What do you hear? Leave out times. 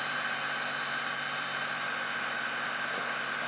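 Fire engine's engine and pump running steadily with a steady whine, supplying the hoses at a house fire.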